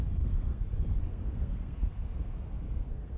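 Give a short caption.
Four-engine military jet landing.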